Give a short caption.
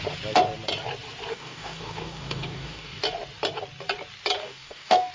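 Eggs and pickled garlic stir-frying in a wok: a steady sizzle, with a metal spatula scraping and knocking against the pan.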